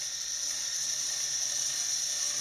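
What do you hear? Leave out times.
Motorised Lego Technic loom running: a steady high whine of the Lego motor and plastic gears.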